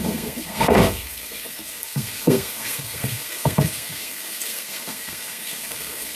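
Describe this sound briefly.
Wood being sawn by hand. A few scattered knocks come first.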